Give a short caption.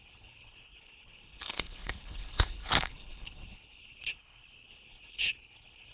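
Night ambience of crickets chirring steadily.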